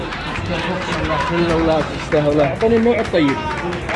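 Unscripted voices talking with busy background noise: speech that the recogniser did not transcribe, louder in the second half.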